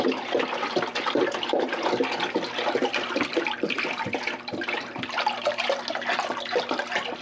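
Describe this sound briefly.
A 6-inch bench buffer with a Scotch-Brite wheel runs steadily.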